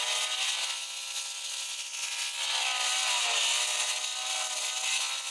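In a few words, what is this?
car engine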